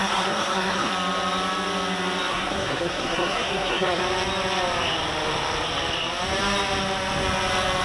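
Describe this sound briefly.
RC Timer S1100 octacopter's eight electric motors and propellers whining in flight.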